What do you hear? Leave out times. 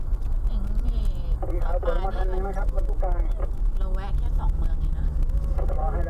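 Steady low rumble of a vehicle's engine and tyres, heard from inside the cab while driving.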